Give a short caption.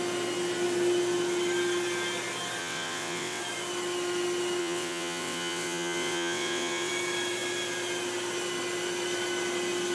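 Vacuum motor of a rotary carpet-extraction machine running steadily as it is worked over carpet: a constant motor whine.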